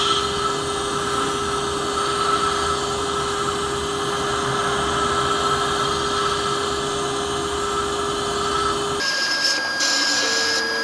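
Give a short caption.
Sandblasting cabinet: the blast gun hissing steadily as compressed air and abrasive strike rusty pressed-steel toy parts, over a steady hum.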